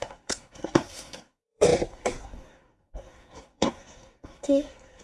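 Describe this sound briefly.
Plastic toy building bricks clicking and clattering as pieces are handled, pressed together and set down on a tabletop: a string of short sharp clicks and knocks.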